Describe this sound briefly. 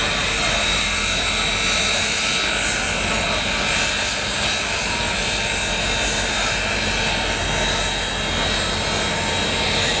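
Union Pacific Big Boy 4014 steam locomotive and its train rolling slowly past: a steady low rumble with whining tones over it, and a crowd talking alongside.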